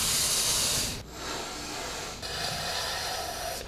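Three long sniffs in a row, a person inhaling hard through the nose to smell spices. The first is the loudest.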